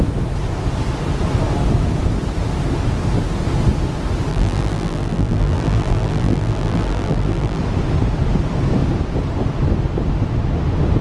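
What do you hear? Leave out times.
Wind buffeting the microphone over the steady rush of water and waves, recorded aboard a moving ferry.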